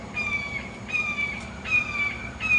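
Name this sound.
hawk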